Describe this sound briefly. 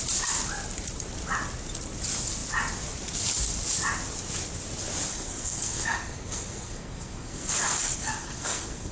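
Hand pruning shears snipping Japanese maple twigs with sharp clicks, amid bursts of rustling leaves as the branches are handled.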